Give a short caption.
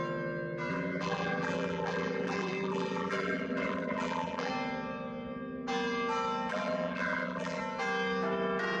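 Several church bells of different pitches in the Basilica da Estrela's tower ringing in quick runs of strokes. Their tones ring on and overlap.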